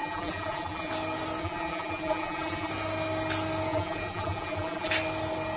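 Steady hum of machinery in a CNC lathe workshop, several tones held together, with a few short knocks scattered through it.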